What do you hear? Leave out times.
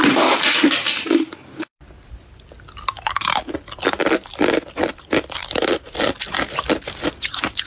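Close-up crunching of ice being chewed.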